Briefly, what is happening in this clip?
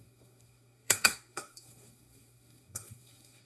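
A spoon stirring moist shredded chicken filling in a stainless steel mixing bowl: irregular clinks and scrapes of the spoon against the bowl.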